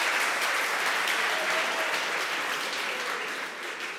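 Audience applause, a dense steady clapping that fades away near the end.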